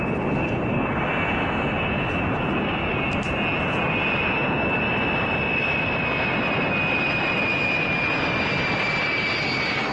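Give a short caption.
Aircraft engines droning steadily under a rushing noise.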